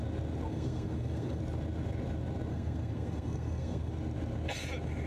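Boeing 737-800's CFM56 jet engines heard from inside the cabin in the climb after takeoff: a loud, steady drone with a low hum. A brief hiss comes near the end.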